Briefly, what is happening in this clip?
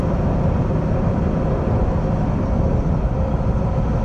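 Train running along the track: a steady rumble of wheels on rails with a faint steady whine.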